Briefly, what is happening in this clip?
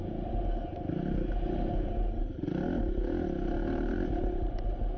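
Kawasaki KX450F motocross bike's single-cylinder four-stroke engine, heard up close from on board. It revs up and backs off again and again through the corners and straights.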